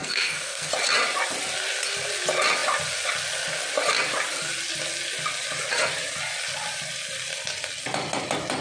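Sliced onions sizzling in hot oil in a stainless steel pressure cooker as they fry toward golden brown, stirred with a perforated metal spatula that scrapes the pot about once a second. Near the end comes a quick run of sharp metal clicks from the spatula against the cooker.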